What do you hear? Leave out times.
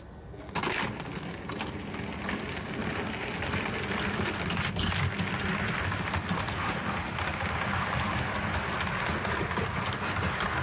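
Model train running on the layout's track: a model ex-LMS Jubilee steam locomotive hauling coaches, with rapid irregular clicking of wheels over rail joints over a steady low motor hum.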